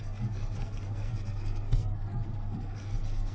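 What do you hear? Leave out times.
Steady low hum with faint rubbing and scratching noises on top, the background of a desk microphone during a silent stretch of screen work.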